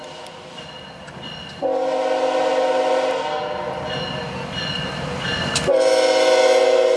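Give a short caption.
Diesel freight locomotive's air horn sounding a chord in several blasts.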